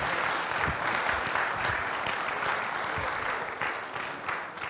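Congregation applauding, a steady patter of many hands clapping that dies away near the end.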